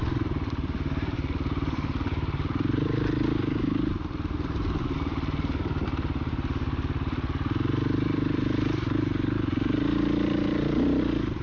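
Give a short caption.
Off-road dirt bike engine running under load on a rough trail.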